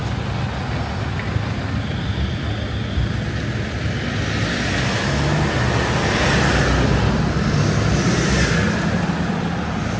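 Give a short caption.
Road traffic: a steady low engine rumble.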